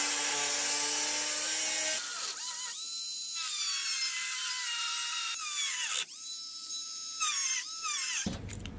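Cordless power tools working into a van's steel door: a drill running steadily, then a small high-speed grinder throwing sparks, its high whine jumping up, sagging in pitch as it cuts the metal, spinning up again and cutting off sharply near the end.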